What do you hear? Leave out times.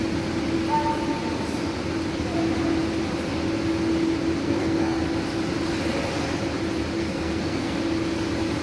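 Steady machinery hum of an indoor pool room, holding one constant low tone, with light splashing from a child swimming.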